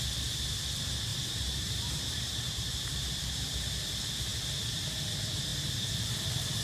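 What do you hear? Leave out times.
Steady insect chorus.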